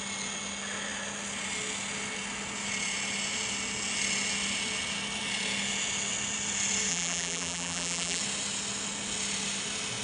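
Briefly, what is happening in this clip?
A model rescue boat's small electric winch motor whining steadily as it reels in the tow line.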